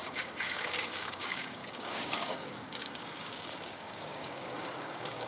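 Hose spraying water at low pressure onto the rusted sheet-metal hood and grille of an old International Harvester tractor: a steady hiss and spatter with many small ticks of water striking metal.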